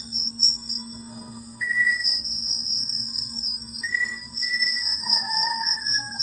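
Insects chirping in a steady, high, pulsing trill over a low steady hum, with a few short faint higher tones, one gliding downward near the end.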